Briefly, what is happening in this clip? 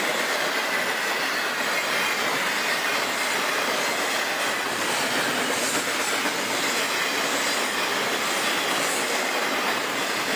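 Intermodal freight train cars, loaded with highway trailers and containers, rolling past at speed: a steady, loud rush of wheel and rail noise.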